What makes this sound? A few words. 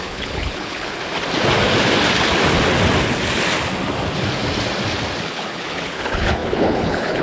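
sea waves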